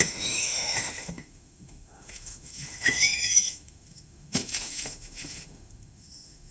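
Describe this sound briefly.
Metal-cased Geiger-Müller tubes and alligator-clip leads clinking and rattling as they are handled and swapped, in a string of clattering bursts. A few sharp ticks come first.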